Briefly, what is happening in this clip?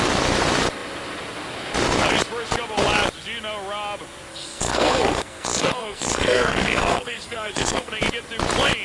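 A field of dirt late model race cars' V8 engines running hard as the race starts, heard as loud, choppy bursts of engine noise that cut in and out irregularly.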